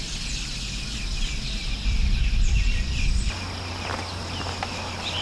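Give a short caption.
Rustling and several sharp clicks from a tent's nylon door and fabric as someone climbs out.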